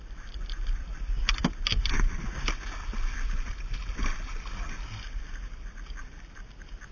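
A hooked largemouth bass thrashing and splashing at the water's surface during the fight, with a cluster of splashes about one and a half seconds in and another a little later, over a steady low rumble.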